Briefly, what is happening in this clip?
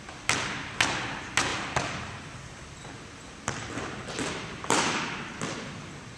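Basketball bouncing on a hardwood gym floor: about ten sharp, irregularly spaced bounces, each echoing in the large hall.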